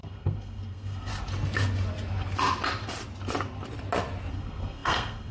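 Sharp plastic clicks and knocks from a small electric grinder jar being lifted off its base and its blade assembly twisted off, about seven separate snaps over several seconds.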